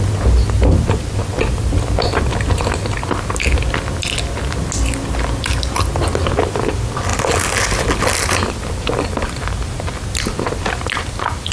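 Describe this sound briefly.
Close-miked chewing of soft, sticky cream-cheese-filled injeolmi rice cakes: a steady run of small, irregular wet mouth clicks and squishes.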